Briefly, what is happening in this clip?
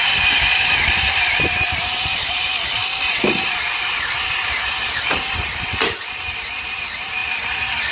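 Small electric appliances running off a truck bed's 400-watt power inverter: a steady, slightly wavering motor whine.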